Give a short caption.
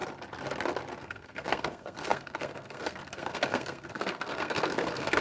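Plastic felt-tip markers (Crayola Scentsations) clattering and rattling against each other and against a plastic tub as two pairs of hands rummage through them, a dense run of small clicks.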